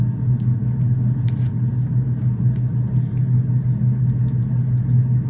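Steady low background hum, with a few faint clicks and taps as small paper pieces are handled and pressed into place.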